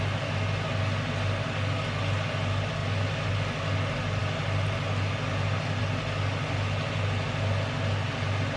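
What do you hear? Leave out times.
A steady, low machine hum, unchanging throughout, with a strong deep tone near 100 Hz and a fainter even haze above it.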